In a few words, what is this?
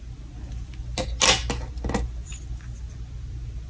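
nail tools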